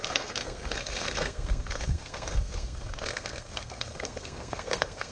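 Plastic shrink-wrap film crinkling and rustling in irregular crackles as it is gathered by hand and tucked under the edge of a boat's hull.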